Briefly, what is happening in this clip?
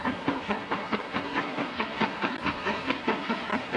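Steam locomotive working hard, its exhaust beating in a quick, even rhythm with a steady hiss, growing gradually louder as it approaches.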